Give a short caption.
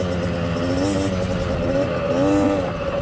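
KTM 50 Mini's small two-stroke single-cylinder engine pulling a child along a dirt track, its pitch rising and falling again and again as the throttle is opened and eased off.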